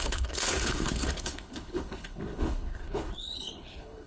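Foil trading-card pack wrapper crinkling loudly as it is torn open, then quieter rustling and sliding as the cards are handled.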